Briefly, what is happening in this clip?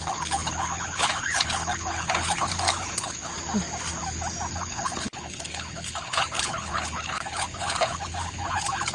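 Several guinea pigs eating from a plastic bowl: an irregular patter of small chewing and nibbling clicks, over a low steady hum.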